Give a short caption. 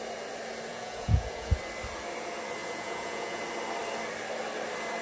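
Hand-held hair dryer on a cool, low setting, blowing steadily with a faint whine, its hiss changing a little as it is moved about.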